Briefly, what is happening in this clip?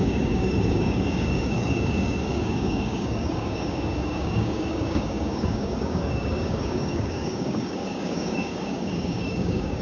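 Jet airliner running close by on the apron: a loud, steady rumble under a constant high-pitched whine.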